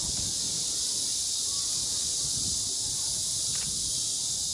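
Steady high-pitched insect chorus, typical of cicadas in the trees, with a short knock about four seconds in.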